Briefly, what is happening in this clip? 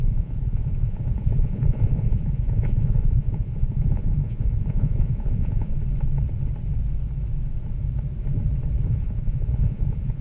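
Toyota Land Cruiser 80 Series driving: a steady low engine and drivetrain rumble that swells and eases a little, with a few faint knocks.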